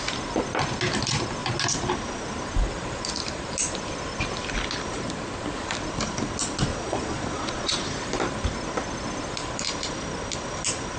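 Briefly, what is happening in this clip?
Irregular light clicks and taps of a plastic prying tool and a small screwdriver working on a smartphone's exposed circuit board as flex-cable connectors are unclipped.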